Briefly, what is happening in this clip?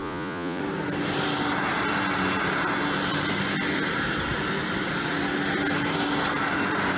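Hoover WindTunnel Anniversary Edition self-propelled upright vacuum running on carpet: a steady motor hum under a broad rush of suction.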